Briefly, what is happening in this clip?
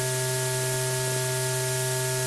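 Steady low electrical hum from an old film soundtrack.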